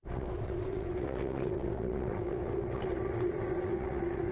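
Chairlift machinery running at the loading station: a loud, steady mechanical hum with a rattle, like rolling rail stock. It starts suddenly a moment in.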